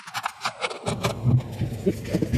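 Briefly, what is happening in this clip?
Light scrapes and ticks of hand work on a circuit board during cleaning.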